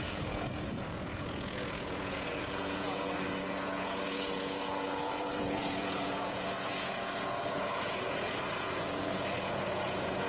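Light helicopter hovering with a water bucket on a long line, its rotor and engine giving a steady hum of several tones over a rushing noise.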